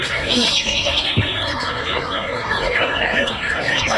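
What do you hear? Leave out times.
Many white-rumped shamas singing at once from cages hung close together: a dense, unbroken tangle of overlapping whistles and chirps.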